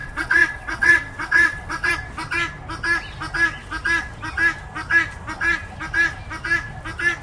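Helmeted guineafowl calling over and over, about two short calls a second, until the calling cuts off at the very end.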